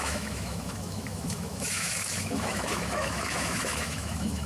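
Oars splashing in the water as a 12-foot aluminum rowboat is rowed, a wash of splashing every couple of seconds over a steady low rumble.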